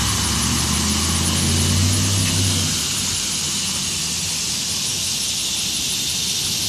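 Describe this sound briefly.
Annual cicadas buzzing steadily in a continuous high chorus.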